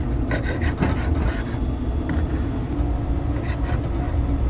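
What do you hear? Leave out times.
A tuna block sizzles loudly as it sears in a hot cast-iron grill pan.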